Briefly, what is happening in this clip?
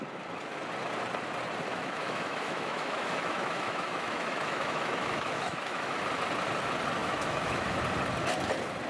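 Truck-show ambience: background voices over a steady rumble from large trucks.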